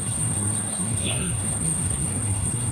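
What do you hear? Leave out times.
Insects trilling in one continuous, steady high-pitched drone over a low outdoor rumble, with a few faint short chirps now and then.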